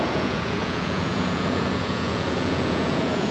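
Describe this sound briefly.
Engine running steadily: a low hum under a broad rumble that grows slightly louder.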